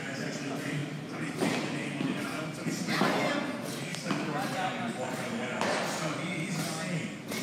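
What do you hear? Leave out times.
Indistinct voices of people talking across a large echoing indoor hall, with a few sharp knocks and thuds from balls and equipment.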